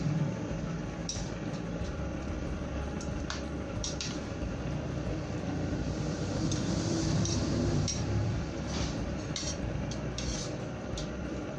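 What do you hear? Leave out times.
Metal spatula stirring sliced bamboo shoots and shrimp in coconut milk in a metal wok: scattered clinks and scrapes of metal on the pan.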